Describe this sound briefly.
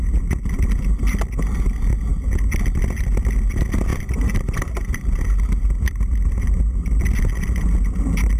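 Wind rushing over the microphone of a camera riding a mountain bike on a fast downhill run: a loud, constant deep rumble. Rattles and knocks from the bike bouncing over the rough dirt trail run through it.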